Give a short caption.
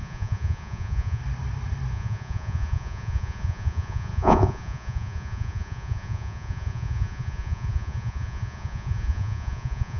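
Steady low rumble and hiss of water rushing up an indoor artificial sheet-wave surf machine, driven by its pumps.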